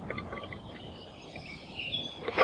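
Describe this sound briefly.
Woodland birds singing in short chirps and warbles, with a few light clicks and knocks as an AeroPress coffee maker is handled and its plunger pushed down.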